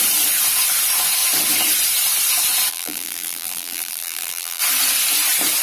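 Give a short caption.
Curry leaves hitting hot oil in a kadai with popped mustard seeds and dried red chillies.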